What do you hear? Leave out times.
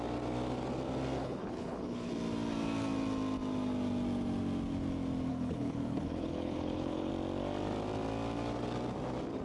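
Dual-sport motorcycle being ridden away, its engine running throughout and rising and falling in pitch again and again as it speeds up and eases off.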